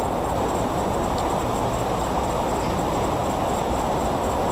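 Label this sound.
background noise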